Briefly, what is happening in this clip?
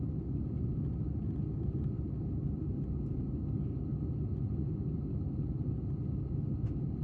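Steady cabin noise of an Airbus A321-231 in its climb-out after takeoff: a loud, even low rumble of its IAE V2500 turbofan engines and the airflow past the fuselage, with faint steady whines above it.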